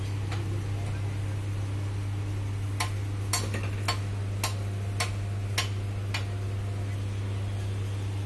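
Bajaj Pulsar turn-signal flasher relay clicking about twice a second for a few seconds, starting about three seconds in, as the indicator circuit with its rejoined cut wire flashes. A steady low hum runs underneath.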